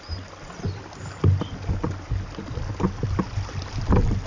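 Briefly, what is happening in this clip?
Bicycles being pushed on foot through a shallow, rocky stream: irregular thuds and knocks of feet and wheels on stones, with water sloshing.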